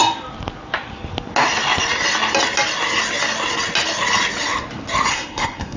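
A metal spoon stirring thick reduced milk mixed with caramel syrup in a pot: brisk wet, scraping strokes against the pan, starting with a sharp knock about one and a half seconds in.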